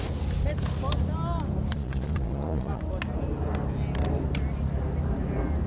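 Steady low rumble of a boat's engine under way, with wind on the microphone. People talk in the background, and a few sharp clicks are heard in the middle.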